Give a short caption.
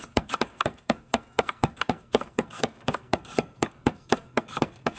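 A cleaver chopping rapidly on a wooden chopping board, mincing a fish-paste mixture.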